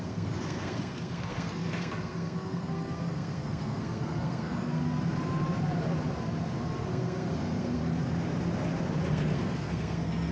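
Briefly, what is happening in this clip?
MAN Lion's Classic city bus heard from inside the passenger cabin while under way: the MAN E2876 CNG engine runs with a steady hum, and the ZF Ecomat six-speed automatic gearbox whines in faint rising tones as the bus pulls away and gathers speed.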